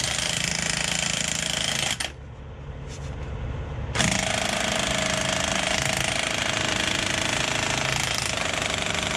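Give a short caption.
Impact wrench hammering on the driveline bolts to drop the driveshaft.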